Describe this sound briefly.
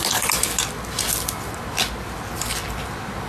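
Bubbly clear slime crackling and popping as fingers press and squeeze it.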